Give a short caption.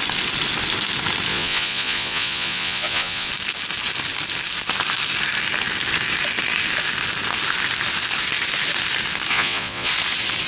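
A few sharp crackles.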